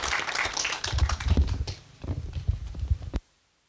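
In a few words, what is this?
applause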